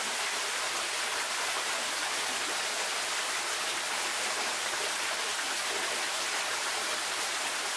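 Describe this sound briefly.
Steady rush of running water from a forest stream and small waterfall.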